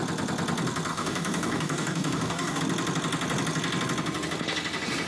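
Auto-rickshaw engine running steadily with a fast, even chug as the three-wheeler drives along.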